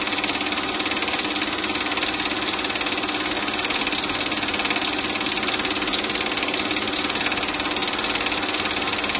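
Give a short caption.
Super 8 film projector running.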